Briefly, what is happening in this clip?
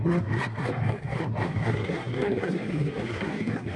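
Rock crusher running and crushing stone: a dense, continuous clatter of rock breaking and rattling over the steady drone of the machine.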